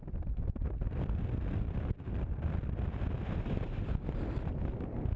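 Strong wind buffeting the microphone: a loud, uneven rumble.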